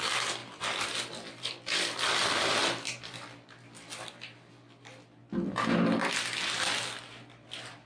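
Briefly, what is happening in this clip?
Clear plastic wrapping crinkling and rustling as it is pulled off a 12 V battery charger.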